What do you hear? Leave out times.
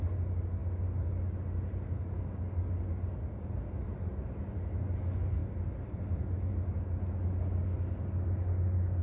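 Large container ship's engines and machinery giving a steady deep rumble as the ship passes close by, with a faint hum of steady tones above it.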